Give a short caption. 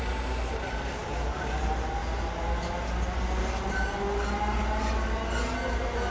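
JR 209 series 500-番台 electric train accelerating from a stop, heard from inside the passenger car.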